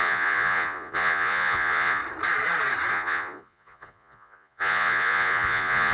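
Onboard sound of a radio-controlled jet boat running up river rapids: the jet drive and rushing water under the hull. The throttle eases off briefly twice, then the sound cuts out for about a second before the boat powers up again.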